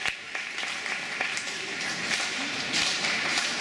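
Scattered audience applause in an ice rink, a few single close-by claps standing out at first and the clapping growing denser and a little louder after about two seconds.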